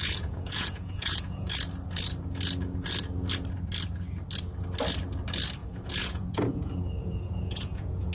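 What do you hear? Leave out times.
Socket ratchet wrench clicking as it tightens the bolts on a power steering pump bracket. A few scattered clicks come first.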